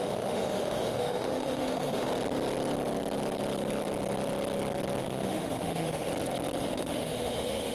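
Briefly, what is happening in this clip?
A 30-cubic-inch Bourke engine, a two-stroke opposed twin, running loudly on a test stand after starting cleanly.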